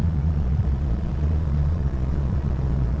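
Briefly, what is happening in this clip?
Steady road and engine noise inside a car cruising at freeway speed: an even, deep rumble with tyre and wind hiss that does not change.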